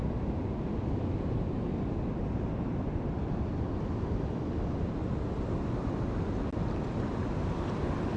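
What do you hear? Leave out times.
Wind buffeting the microphone over steady breaking ocean surf.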